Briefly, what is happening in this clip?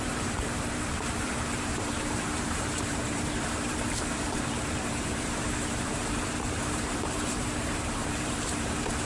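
Sneakers landing in repeated box jumps onto a stone planter ledge and back down onto stone steps: a few sharp, short knocks at irregular intervals.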